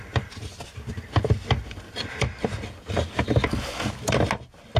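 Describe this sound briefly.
Irregular clicks, taps and knocks of a plastic accelerator pedal position sensor being handled and fitted onto the pedal assembly by hand, with rustling in between.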